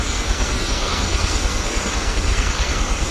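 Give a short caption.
Robinson R44 piston-engined helicopter hovering low, its engine and rotor running steadily with a constant rotor throb.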